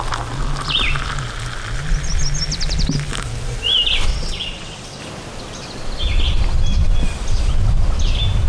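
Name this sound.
rain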